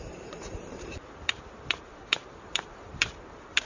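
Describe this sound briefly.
Flint and steel being struck over a tinder bundle.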